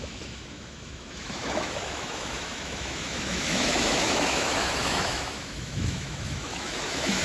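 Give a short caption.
Small sea waves washing up onto a sandy shore.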